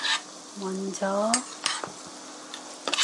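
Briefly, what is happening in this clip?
A wooden spoon and a metal spoon stirring and lifting braised chicken, glass noodles and vegetables in a stainless steel pot, with irregular sharp clinks of metal against the pot. Under them the braise gives a steady faint sizzle.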